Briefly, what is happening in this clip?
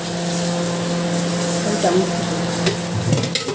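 Spice paste frying in oil in an aluminium kadai, a steady sizzle, with a metal spatula stirring and knocking against the pan now and then. A steady low hum runs underneath.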